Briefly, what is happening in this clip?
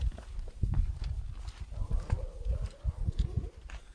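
Footsteps on a dry, sandy dirt trail: an irregular run of steps, each a short scuff with a dull low thump.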